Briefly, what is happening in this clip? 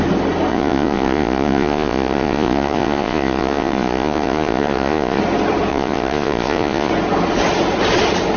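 Dennis Dart SLF bus engine heard from inside the saloon, loud because of a blown exhaust.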